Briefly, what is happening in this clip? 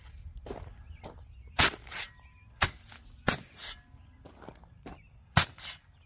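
Steel shovel blade chopped down onto 80-pound paper bags of dry concrete mix, splitting them open. There are about eight sharp strikes at uneven spacing, with lighter crunches in between.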